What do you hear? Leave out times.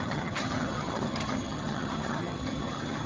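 Clay brick making machine running: a steady mechanical rattle with irregular knocks and clatter.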